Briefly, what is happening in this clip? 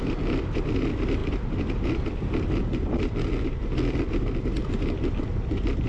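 Steady wind rush and low rumble on the microphone of a camera riding along on a moving bicycle, with constant small clicks and rattles from the ride.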